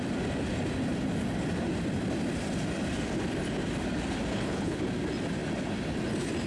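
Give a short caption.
Freight cars of a passing train rolling by: refrigerated boxcars, tank cars and covered hoppers. Their steel wheels on the rail make a steady rumble.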